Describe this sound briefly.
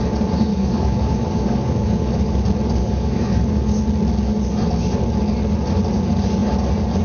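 Electric train running along the track, heard from inside the driver's cab: a steady low rumble with a faint steady whine over it.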